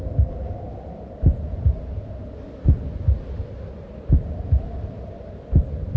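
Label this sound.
heartbeat sound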